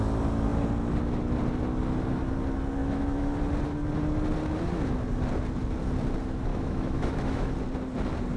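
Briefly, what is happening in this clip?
Bajaj Pulsar NS200's single-cylinder engine running under way, with heavy wind rush on the microphone.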